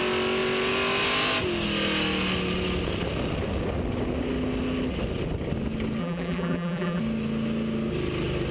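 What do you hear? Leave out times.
Street stock race car's engine heard from inside the cockpit under hard throttle.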